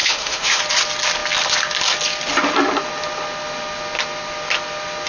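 Trading cards and pack wrapper being handled: a quick run of rustles and light clicks for about two seconds, thinning to a few single clicks later on.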